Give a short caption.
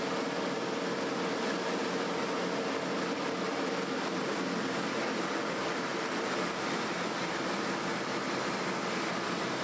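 Vintage bomber's piston engines running loud and steady at high power through the takeoff roll and climb, heard from inside the fuselage at the open waist gun window.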